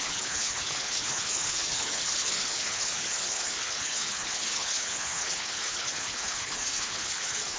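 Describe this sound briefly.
Heavy downpour in a rain and wind storm: a loud, steady hiss of rain falling on trees, cars and pavement.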